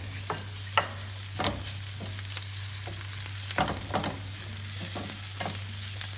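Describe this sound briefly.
Raw shrimp sizzling in butter in a stainless steel frying pan while a wooden spatula stirs them.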